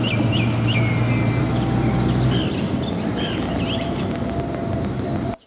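Large tanker truck's diesel engine running as it drives off along a road, a low hum over steady traffic noise that fades after about two and a half seconds, with birds chirping repeatedly over it. The street sound cuts off suddenly shortly before the end.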